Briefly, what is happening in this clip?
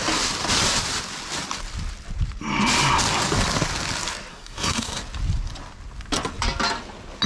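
Glass bottles clinking and knocking together as dumped rubbish is shifted about, with rustling bursts in between.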